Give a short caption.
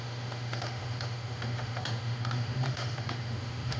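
Hand tools clicking and clinking on metal as the centre screw of a three-jaw hub puller is worked on a Toro 3505-D wheel hub.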